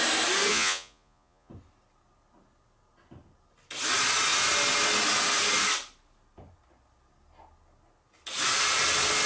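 Power drill boring pilot holes into the wooden drawer parts for screws: three steady runs of about two seconds each, the first ending about half a second in and the last starting near the end, with small clicks in the pauses between.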